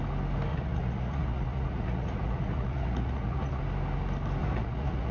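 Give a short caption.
Steady low engine drone and road rumble of a London double-decker bus, heard from inside on the upper deck as it drives along.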